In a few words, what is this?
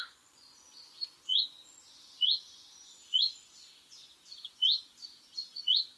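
bird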